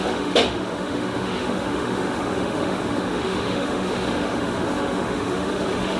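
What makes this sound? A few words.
machine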